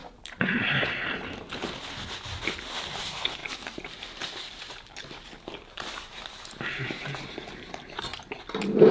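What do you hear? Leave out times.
Close-miked chewing of bread-wrapped smoked beef short rib: steady wet mouth clicks and crunching, with a few short, louder throat and mouth sounds at intervals.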